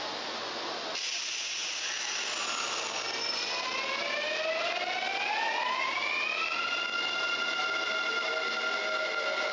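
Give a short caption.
Kintetsu 9020 series electric train pulling away from an underground platform.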